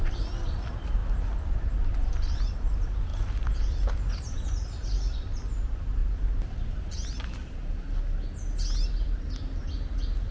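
Small songbirds chirping and singing in repeated bursts of quick, falling high notes, over a steady low rumble.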